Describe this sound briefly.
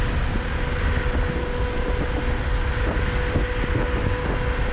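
Kaabo Mantis King GT electric scooter riding at a steady speed on a wet road: wind rushing over the microphone and tyre noise, with a steady, even-pitched whine from the hub motors.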